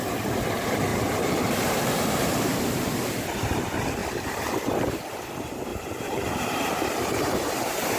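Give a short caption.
Small waves breaking and washing over the sand in the shallows.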